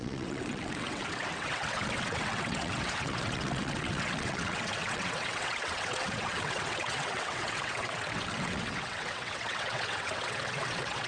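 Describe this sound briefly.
Flowing water rushing steadily, like a stream running over an obstruction, with irregular low gusts of wind on the microphone underneath.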